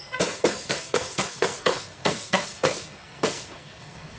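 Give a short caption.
Cleaver chopping roasted chicken on a chopping board.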